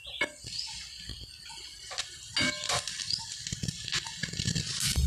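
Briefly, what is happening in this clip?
Bread slices being laid on an oiled tawa.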